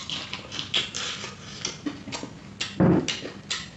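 Close-miked mouth sounds of a man chewing rice and fried fish: wet clicks and lip smacks, about two to three a second. A single louder, low thump comes about three seconds in.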